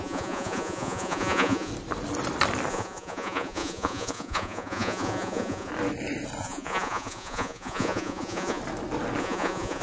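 Foley sounds recorded close up: irregular crunching, crackling and clicking as a towel-wrapped metal object is pressed and worked into sand, then a plastic rolling pin is handled on a wooden floor.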